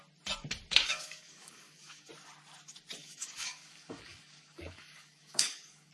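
Scattered light clicks and taps of gloved hands handling parts at a car's rear brake caliper, several in the first second and then single ones every second or so, over a steady low hum.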